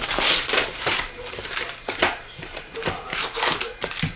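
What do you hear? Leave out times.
Upper Deck hockey card foil packs crinkling and rustling as they are handled and pulled out of their cardboard box, with irregular sharp crackles.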